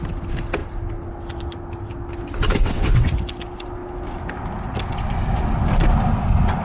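Blue jays feeding on peanuts on a wooden platform feeder: scattered sharp clicks and taps of beaks and feet on the nuts and the wooden tray. About two and a half seconds in there is a louder flurry of wingbeats and knocks as a jay lands close by, and another knock comes near the end.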